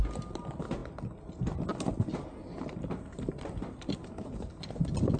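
Irregular knocks, scrapes and crunches of a snowboard and boots working down snow-covered steps.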